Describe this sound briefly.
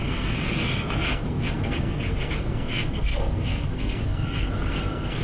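Watercolour brush stroking paint onto paper in soft, faint, irregular scratchy strokes.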